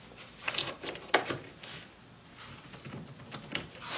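A few sharp handling clicks and knocks about half a second in, the loudest near one and a half seconds in, then a cordless drill starts up near the end and runs steadily, driving a screw into the cabinet.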